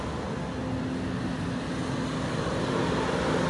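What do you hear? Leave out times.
Cat MH3022 wheeled material handler's diesel engine running with its hydraulics working the boom, a steady hum throughout.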